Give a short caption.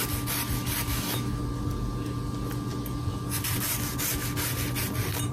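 Chef's knife cutting down through a red onion and tapping a wooden cutting board: faint, quick cuts in three runs with short pauses between.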